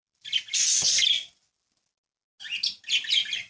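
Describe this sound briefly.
A sheet of paper rustling and crinkling in short scrapes as fingers press and crease a fold.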